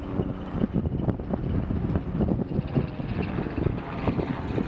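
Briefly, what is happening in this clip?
A 2M62 twin-section diesel locomotive's two-stroke V12 diesel engines running with a steady drone as it approaches.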